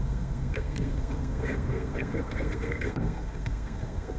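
A few faint, sharp clicks of small metal screws and a screwdriver being handled and set down on a tabletop. The clearest click comes about a second in.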